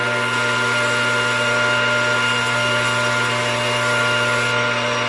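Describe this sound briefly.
Metal lathe running steadily with its chuck spinning, giving a steady motor hum with a faint high whine above it.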